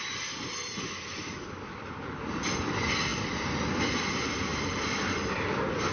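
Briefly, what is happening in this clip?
Loaded iron-ore gondola wagons (GDT) of a freight train rolling past: steel wheels on rail with a steady high-pitched squeal over a continuous wheel clatter.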